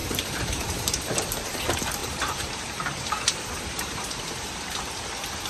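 Steady rain falling, with many small sharp taps of drops striking nearby surfaces.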